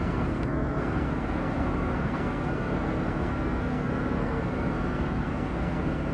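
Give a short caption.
Steady drone of a running engine with a constant hum, unchanging in level.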